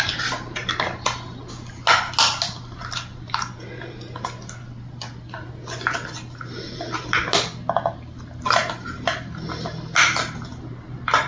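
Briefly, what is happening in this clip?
Thin wooden pieces of a small craft birdhouse being handled and pressed into place, giving irregular light clicks and taps over a faint steady hum.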